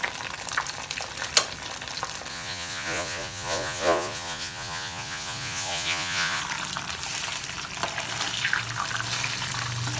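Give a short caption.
A tempering of mustard seeds, cumin, lentils, ginger, chillies, pepper and curry leaves sizzling in hot oil, with a few sharp knocks.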